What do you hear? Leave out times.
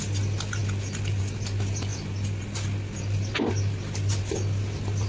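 Fingers patting a semolina-coated ball of semolina bread dough (matlouh) flat on a marble countertop.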